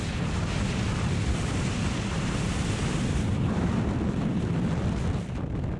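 Freefall airflow rushing and buffeting over a helmet-mounted camera's microphone: a loud, steady roar of wind with most of its weight low down.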